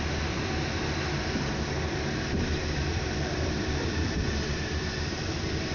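Paris Métro MP89CC rubber-tyred train running through a tunnel, heard from inside the car: a steady rushing noise, with a light knock a little over two seconds in and another about four seconds in.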